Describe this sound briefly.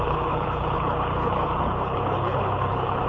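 Heavy truck engine running steadily at a constant speed.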